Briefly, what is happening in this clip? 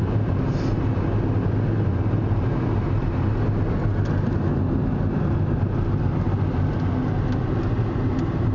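A car driving at highway speed, heard from inside the cabin: a steady low hum of engine and tyres on asphalt.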